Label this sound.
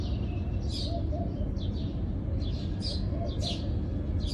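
bulbul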